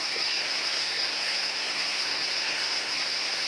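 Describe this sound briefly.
Steady rain falling: an even hiss with a fine patter of individual drops.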